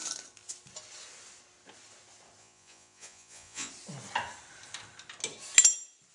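Rustling and knocking of steel tools and parts being handled at a truck's front suspension, ending in one sharp metallic clank with a brief ring about five seconds in.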